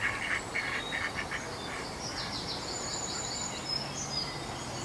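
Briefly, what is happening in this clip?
Songbirds singing in short, quick, high phrases that come and go, over a steady outdoor hiss.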